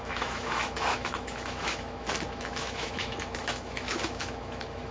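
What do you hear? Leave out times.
A cardboard box being opened and its contents handled: a rustle.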